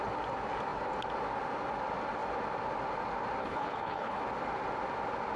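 Cooling fan of a GW Instek GPE-2323 (RS Pro RPE-2323) bench power supply running fast and really loud, a steady rushing noise with a constant tone in it. It is driven at almost its full 24 volts while the supply is loaded at 3.2 amps on each channel. A faint click comes a little under one and a half seconds in.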